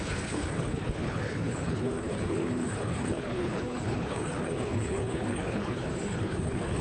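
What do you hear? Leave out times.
Steady wind rumble on the microphone of an open chairlift, over a loud outdoor fairground din of distant voices and machinery hum.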